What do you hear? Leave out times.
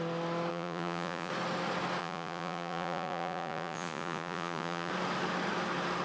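Engine of a turbocharged Maruti Suzuki Esteem heard from inside the cabin while driving at speed, its revs climbing slowly and steadily.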